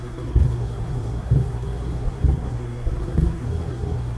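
Steady low mechanical rumble, like a motor running, with a faint steady whine above it and a low thump about once a second.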